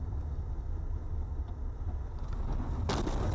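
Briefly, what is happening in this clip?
Steady low rumble of a car in motion, heard through a dashcam inside the cabin.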